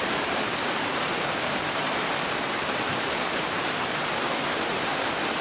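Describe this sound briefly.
Heavy downpour: rain falling steadily onto a grass pitch as an even, unbroken hiss.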